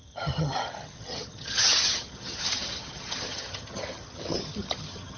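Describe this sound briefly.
A person hissing and breathing hard in harsh bursts.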